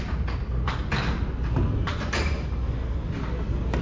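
Busy bowling-alley game-room din: a steady low rumble with a series of short knocks and clatters.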